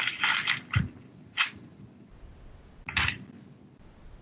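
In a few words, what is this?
handled objects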